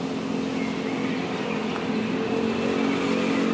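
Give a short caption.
Road vehicle noise with a steady engine hum.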